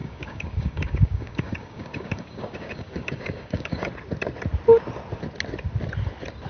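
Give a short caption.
Hooves of a ridden horse cantering on a sand arena: a run of soft, irregular thuds.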